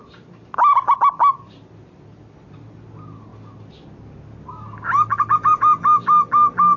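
Zebra dove (perkutut) calling: a quick burst of about five cooing notes about half a second in, then, from about four and a half seconds in, a long run of rapid, evenly spaced staccato coos.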